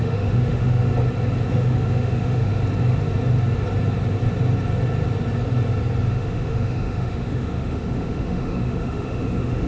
Ambient Droning
Here is a captured sound of a boiler in a neutral state and turning on, near the end of the clip.
I personally used this for the background ambience of a spaceship.
Enjoy
artificial, sci-fi